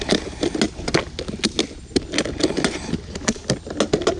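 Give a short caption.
Clear plastic tackle box being handled.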